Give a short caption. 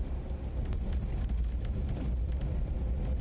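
A car driving along a wet road, heard from inside the cabin: a steady low rumble of engine and road noise that does not change.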